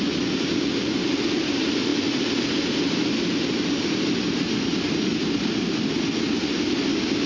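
Cabin noise of a C-130T Hercules in flight: the steady drone of its four Allison T56 turboprop engines and propellers, a constant low hum under a broad rushing hiss.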